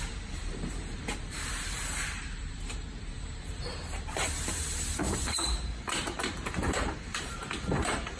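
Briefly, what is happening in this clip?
Honda Lead 100 two-stroke single-cylinder scooter engine being kick-started over and over, a dozen or so clunking strokes of the kick lever turning the engine over at uneven intervals.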